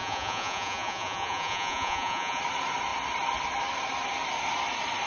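Small handheld hair dryer running steadily while drying a dog's fur after a bath: a constant rushing hiss with a steady whine.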